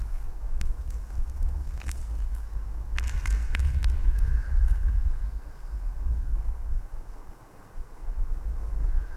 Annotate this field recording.
quiet ambience inside of voluminous hall with decayed rooftop